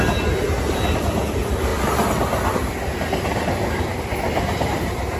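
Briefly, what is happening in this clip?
NJ Transit electric locomotive and its train of double-deck coaches passing close at speed, wheels clattering over rail joints and switch track.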